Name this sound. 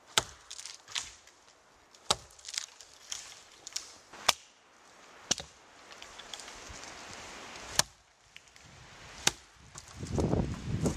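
axe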